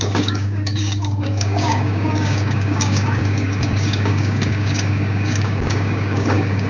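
Vegetable peeler scraping strips of skin off a raw potato in quick, repeated short strokes, over a steady low hum.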